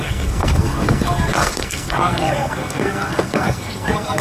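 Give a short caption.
Sharp knocks of a leather cricket ball being bowled and struck in a practice net.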